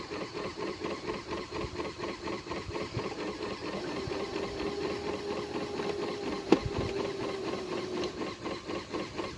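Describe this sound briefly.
LEGO pneumatic engine running, clattering in a fast, even rhythm, with a few sharp clicks as its gears are shifted. The engine is too weak to move the heavy boat.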